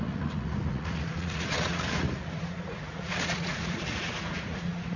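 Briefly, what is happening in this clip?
Hitachi hydraulic excavator's diesel engine running steadily during demolition, with about five crunches and crashes of breaking wood and debris as the machine pulls the building down.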